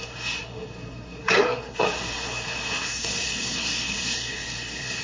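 A glass vase clinks against a hard surface with a short ring about one and a half seconds in, then a smaller knock. A kitchen tap then runs steadily, filling the vase with water.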